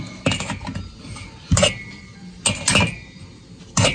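Adjustable wrench clinking against a hex thread-chasing die on a cylinder-head exhaust stud as it is taken off and refitted between turns: about five separate metallic clicks, some leaving a short ring.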